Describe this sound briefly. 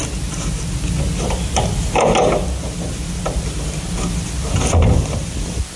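Handling a brass door hinge leaf against the wooden jamb, with a couple of knocks.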